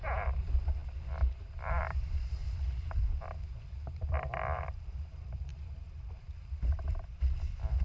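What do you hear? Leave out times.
Wind buffeting an action-camera microphone on a windfoil rig at speed. There are irregular bursts of rushing, splashing water from the board and foil cutting through the chop.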